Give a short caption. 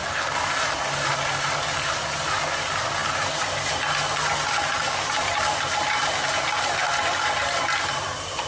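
Clams sizzling as they are stir-fried with wooden chopsticks in a pan over a high gas flame.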